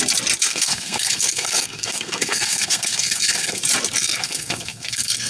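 Takeout food containers and wrappers being handled and opened: a run of irregular light clicks, crackles and rustles, the sharpest about half a second in.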